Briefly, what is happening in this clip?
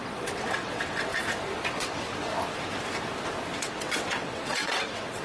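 Scattered sharp clicks and short clatters of a Dell Precision laptop's bottom access cover being unclipped and lifted off.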